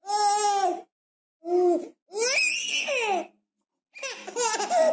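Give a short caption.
A baby laughing in repeated high-pitched bursts of squeals and giggles, with short pauses between them.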